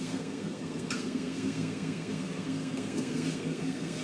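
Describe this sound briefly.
Steady low drone of running shop equipment, with a few faint metallic clicks from the tongs and kiln.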